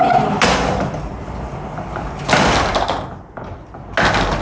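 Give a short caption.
Wooden sliding doors rolling along their tracks.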